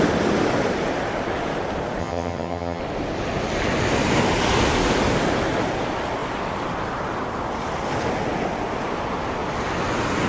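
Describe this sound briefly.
Ocean surf: waves breaking and washing in.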